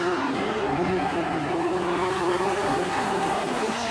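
Several dirt-track race trucks running at speed around the oval, their engines overlapping, with pitches that rise and fall as they go through the turns.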